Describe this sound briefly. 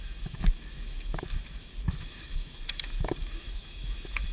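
Mountain bike rolling fast over a dirt forest trail, heard from an on-board camera: a steady low rumble of wind and tyre noise with irregular knocks and rattles from the bike over bumps.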